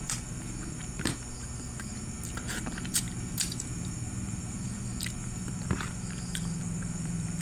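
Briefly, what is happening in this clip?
A person chewing food close to the microphone, with scattered short sharp mouth clicks and smacks, over a steady background of high insect chirring and a low hum.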